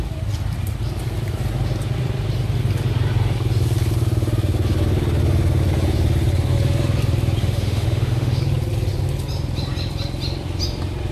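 Engine of a passing motor vehicle, growing louder to a peak about halfway through and then fading.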